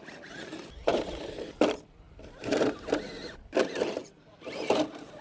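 Electric 1/10-scale RC rock crawler's motor and gearbox whirring in several short bursts as it is driven against rock, with its tyres scrabbling on rock and dirt.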